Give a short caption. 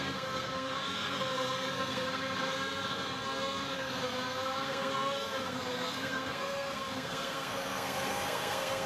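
John Deere 7450i self-propelled forage harvester running under load while chopping field grass, with a tractor and trailer driving alongside it. The result is a steady, loud machine drone whose whine wavers slightly in pitch.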